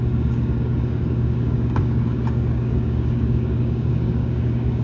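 A motor running steadily with a low hum. Two light clicks come about two seconds in as a gauge needle is pressed back onto its shaft on the instrument cluster.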